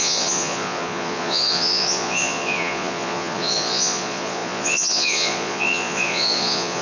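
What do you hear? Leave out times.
Birds chirping: a continuous run of short, high chirps.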